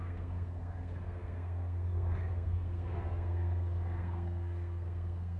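A steady, low machine hum, with a faint higher tone entering about halfway through.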